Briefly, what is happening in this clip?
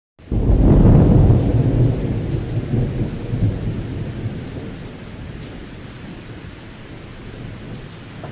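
Thunderstorm with steady rain and several long rolls of thunder.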